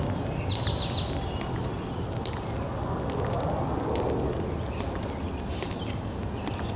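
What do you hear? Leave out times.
Footsteps of the tomb sentinel's metal-plated shoes on the stone plaza as he marches.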